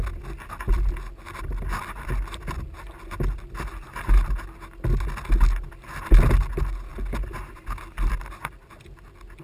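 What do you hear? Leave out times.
Sea water slapping and splashing against a plastic fishing kayak's hull.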